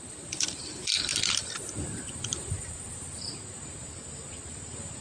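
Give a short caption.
Small green glass bottles clicking against each other as they are handled in the hand: a few light clicks.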